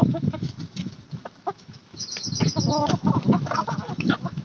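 Flock of free-range desi chickens clucking as they forage, with scattered short calls and many small clicks. A quick run of high chirps comes a little after two seconds in.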